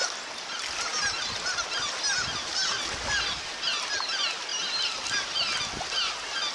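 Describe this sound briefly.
Cliff seabird colony, kittiwakes by the sound of it, calling in a dense chorus of short high cries that starts faint and builds steadily louder.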